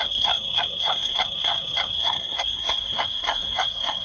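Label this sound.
ticking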